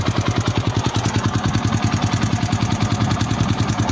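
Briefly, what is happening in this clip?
Yamaha Sniper 150 single-cylinder four-stroke engine running with a loud, rapid clatter from the valve train, 'like a jackhammer'. A sign of far too much exhaust valve clearance.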